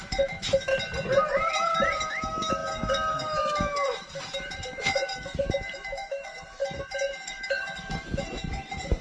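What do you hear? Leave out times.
Bells on a herd of goats ringing continuously as the animals move about.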